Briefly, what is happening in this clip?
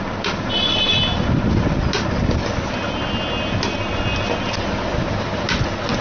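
A metal spoon scoops and scrapes shaved ice in a plastic bowl and drops it into a plastic blender jar, making scattered clicks and scrapes. Under it runs steady street traffic noise, with short high-pitched horn tones sounding several times.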